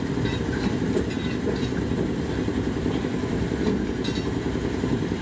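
Steady low rumble of a running engine, with a few faint ticks over it.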